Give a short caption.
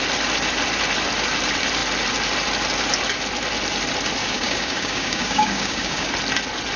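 Chicken breasts sizzling steadily in chicken broth in a large frying pan.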